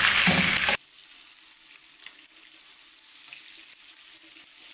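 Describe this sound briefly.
Rohu fish steaks shallow-frying in vegetable oil in a nonstick pan: a faint, steady high sizzle, with a few light clicks as metal tongs turn the pieces.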